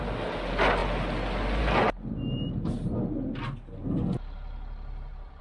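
Crushed stone pouring out of a Ford F-750 dump truck's raised bed, a loud steady rush over a low engine rumble, which cuts off abruptly about two seconds in. A few quieter knocks follow.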